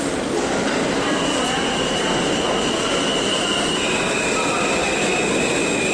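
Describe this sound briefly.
Kawasaki R160B New York City subway train pulling into the station and braking to a stop: a steady rumble of wheels and running gear.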